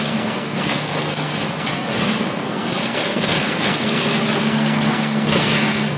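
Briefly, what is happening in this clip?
Inside a TransBus Dart SLF single-deck bus under way: the rear-mounted diesel engine runs with a steady drone, and the body and fittings give frequent short rattles over the road noise.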